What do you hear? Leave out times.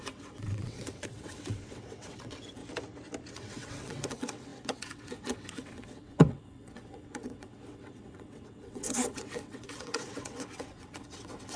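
A zip tie being wrapped around a plastic heater duct hose and ratcheted tight.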